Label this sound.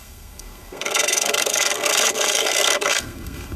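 mixing tool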